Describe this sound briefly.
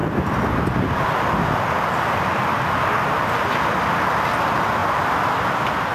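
Steady rushing outdoor background noise.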